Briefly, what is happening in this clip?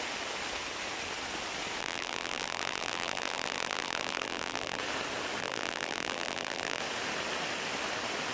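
Heavy rain falling steadily on a tent's roof, heard from inside the tent as an even, unbroken hiss of drops.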